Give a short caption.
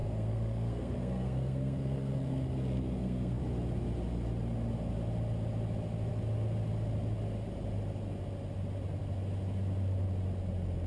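Piper Warrior II's Lycoming O-320 four-cylinder engine and propeller heard from inside the cabin, running at low power through the final approach, landing and rollout.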